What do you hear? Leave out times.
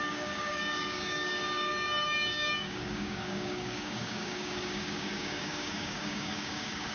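Four-head CNC router at work, its air-cooled spindles whining at several steady pitches over a continuous rushing noise.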